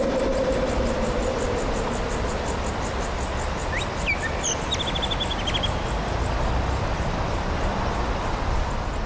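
Forest ambience: insects chirping in a steady, rapid high pulse, with a short bird call about four to five seconds in. A low held tone fades out over the first two seconds.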